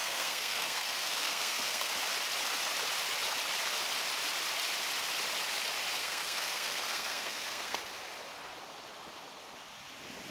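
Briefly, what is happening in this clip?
Small mountain waterfall rushing and splashing down a cascade of mossy rocks.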